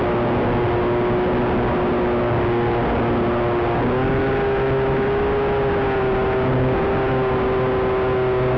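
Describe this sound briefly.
Electric brushless motor and propeller of a radio-controlled BD-5 model plane in flight.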